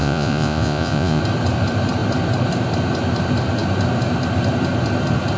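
Chinese diesel air heater running at full output: its fan blows a steady rush of hot air out of the outlet duct, loud but not intolerable, about 70 decibels over the air stream. A faint fast ticking from the fuel dosing pump runs under it.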